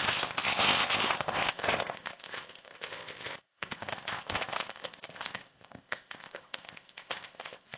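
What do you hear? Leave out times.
A plastic candy bag crinkling as it is torn open and handled by hand.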